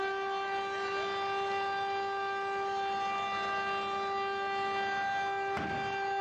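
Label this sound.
siren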